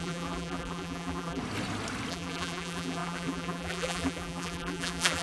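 Pool water splashing and sloshing as a swimmer swims breaststroke toward the pool edge, with a few sharper splashes near the end.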